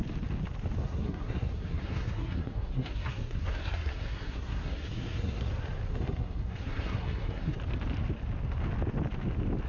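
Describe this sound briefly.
Wind rushing over a camera microphone on a mountain bike descending at race speed, with steady low rumble and scattered clatter from the rough trail.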